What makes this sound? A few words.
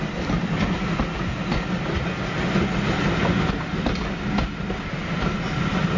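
steam train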